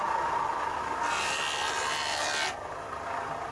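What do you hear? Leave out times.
Woodworking machinery running steadily.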